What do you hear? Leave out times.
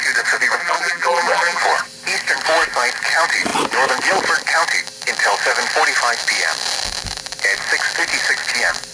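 An Emergency Alert System severe thunderstorm warning playing through an FM radio's speaker. It opens with short bursts of data-header tones.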